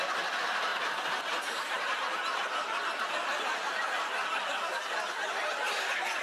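A large studio audience laughing loudly and steadily for several seconds.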